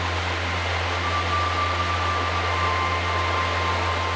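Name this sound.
rushing noise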